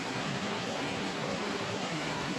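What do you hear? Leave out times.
Large waterfall tumbling down a rocky gorge, heard as a steady, loud rush of water with no change in level.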